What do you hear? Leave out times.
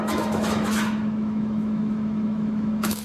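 Electric arc welding on a steel trailer axle.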